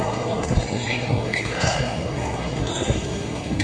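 Badminton play in a large, echoing indoor hall: court shoes squeaking on the floor several times, with thuds of footfalls and shuttlecock strikes, over a hubbub of voices.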